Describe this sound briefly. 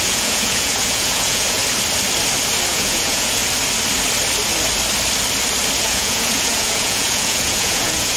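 Small waterfall splashing steadily down a series of low rock steps: an even, hissy rush of falling water that does not change.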